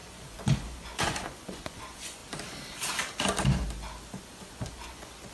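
Plastic clicks and knocks from the programme dial of a toy Hoover washing machine being turned by hand, with two louder knocks, about half a second in and a little past halfway.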